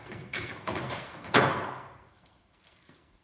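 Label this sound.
workshop knocks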